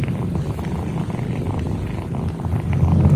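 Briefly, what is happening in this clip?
Cat purring steadily during nursing. Two short, wavering, trilling animal calls break in.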